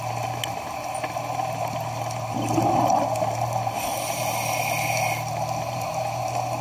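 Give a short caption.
Underwater sound of a scuba diver's regulator breathing.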